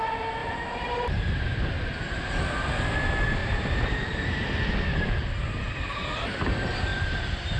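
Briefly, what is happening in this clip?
Electric go-kart motor whining and rising in pitch as the kart pulls away.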